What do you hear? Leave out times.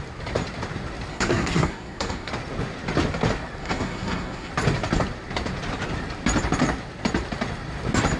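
Narrow-gauge steam train on the move, heard from a carriage window: a continuous running rumble with the wheels knocking and clattering irregularly over the rail joints.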